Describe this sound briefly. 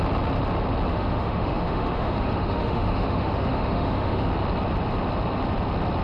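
Detroit Diesel Series 60 12.7-litre diesel in a coach running loud and steady while driving.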